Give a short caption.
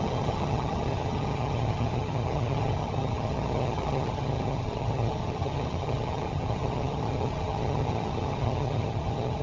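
Cessna 150's four-cylinder Continental O-200 engine and propeller running steadily at reduced power on final approach, heard from inside the cabin.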